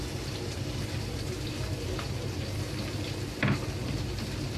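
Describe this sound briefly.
Cabbage and bean sprouts sizzling in a hot wok over a gas flame while a metal ladle tosses them, striking the wok with a series of sharp clanks.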